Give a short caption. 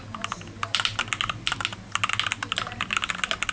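Typing on a mechanical keyboard built with lubed and filmed Gateron Milky Top Black linear switches and PBT keycaps in an acrylic-bottom IDOBAO ID80 case with foam inside: dense, fast keystroke clacks. A few short bursts of typing come first.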